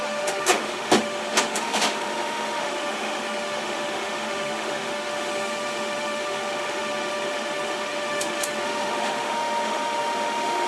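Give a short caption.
Steady mechanical hum made of several fixed tones, with a few sharp clicks.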